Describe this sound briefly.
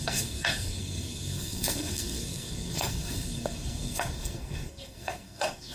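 Kitchen knife slicing green mango and red onion on a wooden cutting board.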